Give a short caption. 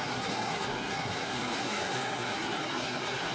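Laverda 1740 AL combine harvester running steadily while threshing alfalfa for seed: the engine and threshing machinery run together as an even noise with several steady whining tones.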